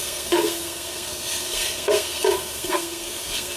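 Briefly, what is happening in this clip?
Metal tongs stirring sliced onions in a frying pan: a few sharp clicks and scrapes of the tongs against the pan over a faint sizzle of onions cooking in butter.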